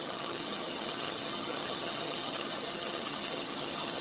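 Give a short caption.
Electric mixer running steadily, its flat beater churning thick chocolate fudge mixture in a metal bowl.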